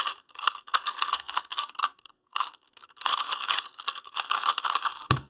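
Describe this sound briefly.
A Rubik's 2.0 3x3 puzzle cube being solved.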